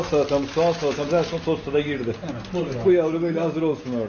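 A man's voice talking throughout; no other sound stands out.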